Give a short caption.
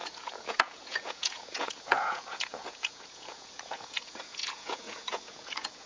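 Several people eating at one table: irregular chewing and lip smacking, with small clicks of chopsticks and spoons against bowls.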